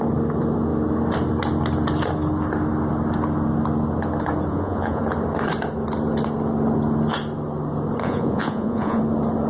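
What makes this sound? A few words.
plastic housing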